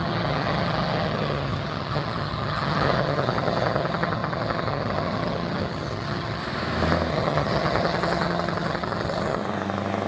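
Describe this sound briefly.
Scania R 620's V8 diesel engine pulling the truck away and working up through the gears.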